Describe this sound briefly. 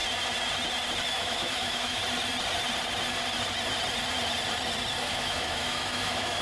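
Milwaukee M18 FUEL brushless compact band saw running steadily as its blade cuts through 2-inch rigid steel conduit, a continuous high whine over a metallic sawing hiss.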